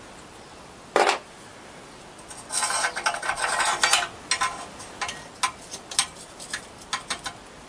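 Hand tools clinking against a motorcycle's exhaust header: one sharp metal clank about half a second in, a burst of rattling, then a run of separate clicks as a socket on an extension bar is worked onto and turned on a header nut.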